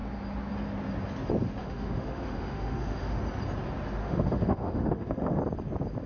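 Siemens ULF low-floor tram passing close by, a steady rumble with scattered knocks and clatter that crowd together about four to five seconds in as the cars go past.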